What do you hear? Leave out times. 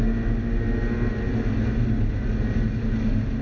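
Scion FR-S's 2.0-litre flat-four engine at track speed, heard from inside the cabin over heavy road and wind noise, its pitch rising and falling several times as it accelerates and slows.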